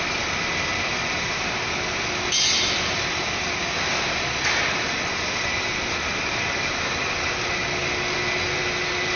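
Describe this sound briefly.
Textile fabric compactor machine running steadily: a constant mechanical drone with a high whine and a lower hum that comes and goes.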